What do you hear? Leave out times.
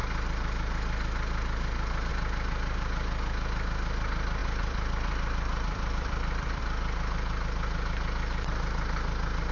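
An engine running steadily at a constant low hum with an even pulse, like heavy machinery idling.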